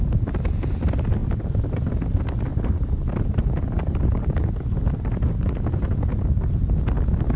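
Falcon 9 first stage's nine Merlin engines heard from the ground during ascent: a steady deep rumble with dense crackling.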